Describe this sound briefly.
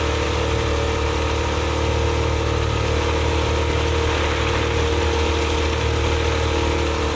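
Avid kit-built light aircraft's engine and propeller idling steadily with the plane standing still.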